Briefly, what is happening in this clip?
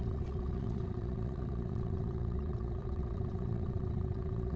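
Boat's outboard motor running at a steady speed, a constant even drone with a strong steady tone over a low rumble.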